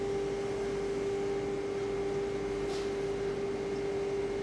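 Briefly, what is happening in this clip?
Steady hum and hiss of a shovel factory's paint-line conveyor and machinery, with scattered clanks of steel shovel blades being handled on the conveyor hooks. A few brief, louder noisy bursts.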